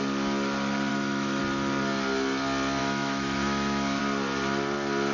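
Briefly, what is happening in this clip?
Small engine of a radio-controlled Cessna 182 model airplane running cold, just after starting.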